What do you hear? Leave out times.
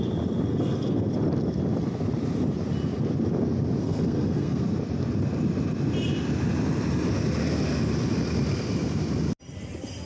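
Steady rushing wind and road noise on the microphone while riding along a road in traffic.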